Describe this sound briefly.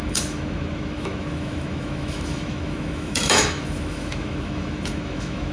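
A Japanese chef's knife set down on a white plastic cutting board.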